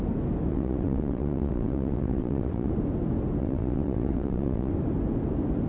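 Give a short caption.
Steady, even low rushing noise with no breaks, changes or separate events: a calming background noise track.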